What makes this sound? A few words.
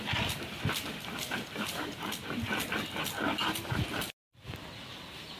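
animal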